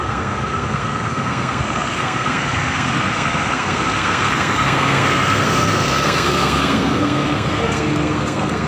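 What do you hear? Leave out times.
Road traffic by a highway.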